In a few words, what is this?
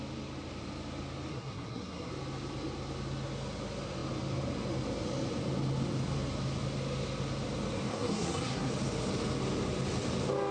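freight train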